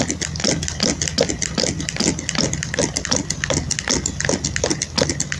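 Homemade magnetic ringbom Stirling engine worked by hand, its flywheel spinning and its mechanism clicking rapidly and unevenly, about six clicks a second. The loose tolerances of the flimsy build let it be driven by hand, but it will not run on its own.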